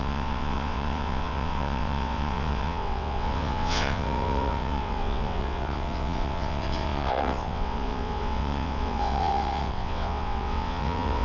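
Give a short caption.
Clark forklift engine running steadily under load while lifting a heavy section slung on chains.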